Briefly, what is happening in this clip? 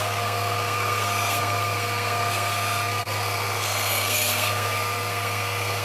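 Bench grinder's electric motor spinning up with a rising hum.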